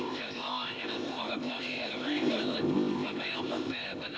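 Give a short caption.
Pack of asphalt late model race cars' V8 engines running at racing speed around a short oval, the sound swelling and fading as the field laps past.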